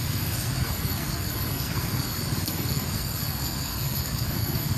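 Outdoor ambience: a steady low rumble with a faint, continuous high-pitched insect drone above it, and one faint click about halfway through.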